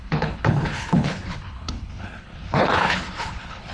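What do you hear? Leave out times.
Rigid foam insulation boards being handled and fitted against wooden wall framing, with the foam rubbing and scraping throughout.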